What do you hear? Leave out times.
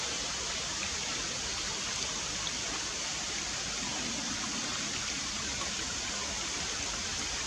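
Shallow river running steadily over a stony bed, a constant rush of water.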